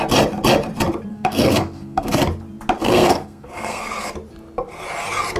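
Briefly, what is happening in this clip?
Metal spokeshave shaving the curved edge of a white oak blank.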